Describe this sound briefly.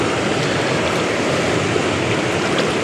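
Small stream running steadily over its bed.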